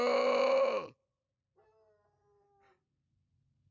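A loud, drawn-out cry about a second and a half long, gliding up at its start and then held steady, followed about a second later by a fainter, higher, steady whine.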